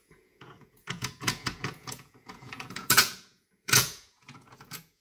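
A quick run of hard plastic and metal clicks and clacks, with two louder knocks past the middle: a folding hex key tool being handled and used to unlock and reset a Fire-Lite BG-12 manual fire alarm pull station.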